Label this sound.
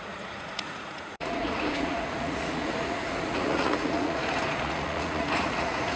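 street ambience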